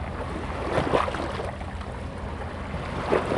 杉福漁港, Liuqiu Township - Tide and Wave
Small fishing port, Tide and Wave, Small beach
Zoom H2n MS+XY
Pingtung County, Taiwan, November 2014